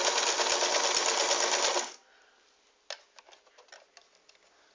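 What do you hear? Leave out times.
Singer 533 sewing machine running and stitching a zigzag through fabric. It sews in three stretches.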